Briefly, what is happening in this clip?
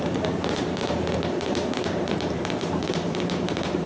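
Wire pet pen rattling, with rapid, irregular clicks and crackles of its metal bars.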